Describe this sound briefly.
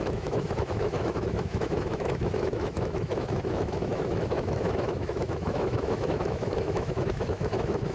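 Motorcycle riding along at steady speed: wind rushing over the microphone over the engine's constant drone.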